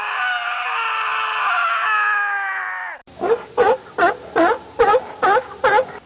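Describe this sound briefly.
A low bass note fades out.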